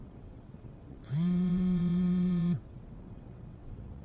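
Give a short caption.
Mobile phone buzzing on vibrate with an incoming call.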